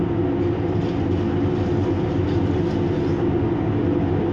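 Steady, loud machinery hum: an even rushing noise with a constant low tone.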